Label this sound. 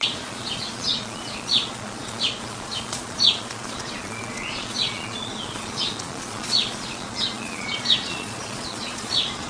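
guinea pig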